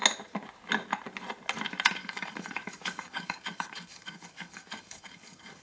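Light metallic clicking and scraping of bolts being worked into the gear cover on a David Brown tractor engine. The clicks come thick and irregular at first and thin out toward the end.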